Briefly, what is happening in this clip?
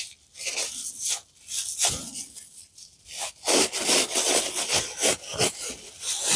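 Thin clear plastic bag crinkling and rustling as it is untied and pulled open by hand.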